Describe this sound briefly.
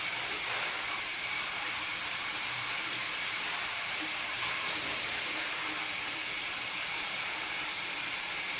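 Shower spray running steadily in a tiled shower stall, an even hiss.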